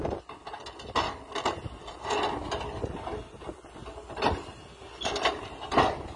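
Doosan tracked excavator working rock with its hydraulic breaker: short, irregular bursts of knocking and rock clatter, over the low, steady running of its diesel engine.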